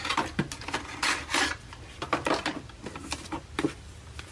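Handling noises: rustling and a scattered series of light knocks and clicks as a cardboard packaging insert and Dyson Airwrap curling barrels are pulled out of the hard storage case.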